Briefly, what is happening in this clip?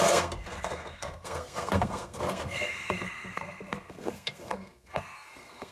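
Old kitchen mixer tap being worked loose and lifted out of its hole in a stainless steel sink.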